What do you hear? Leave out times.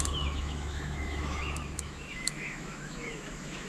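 Fishing reel working while a hooked carp is played on a hard-bent rod.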